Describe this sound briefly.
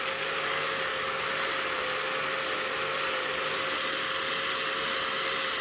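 Electric angle grinder with a sanding pad running steadily against a wooden axe handle.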